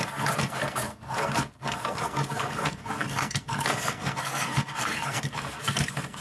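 CARL Angel-5 hand-crank pencil sharpener being cranked steadily, its blade grinding through a completely unsharpened pencil. The grinding stops abruptly at the end.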